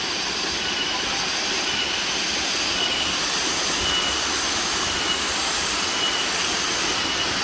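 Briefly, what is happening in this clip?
Small waterfall pouring into a pool: a steady rush of falling water.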